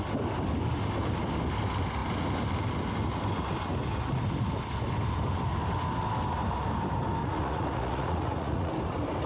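Wind buffeting the microphone of a chest-mounted GoPro on a moving two-wheeler: a loud, low, fluttering rush.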